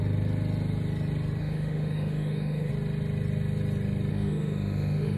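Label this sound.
lawn mower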